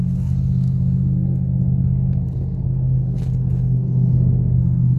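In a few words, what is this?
engine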